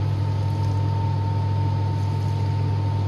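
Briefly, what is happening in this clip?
Koryo KDW496DS countertop dishwasher running its wash cycle: a steady low hum from the machine with water spraying and splashing against the dishes and the door, and a thin steady whine above it.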